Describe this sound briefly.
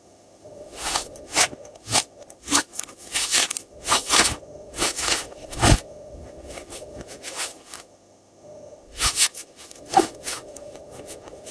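Hands kneading, pressing and folding glossy slime, giving a fast, irregular run of sharp sticky clicks and pops.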